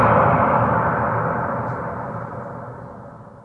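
Long ringing tail of a processed sample hit, built from layered recordings of a struck tree, banged metal pots, wood hits and dragged plastic with effects and EQ, fading away steadily until it dies out just before the end.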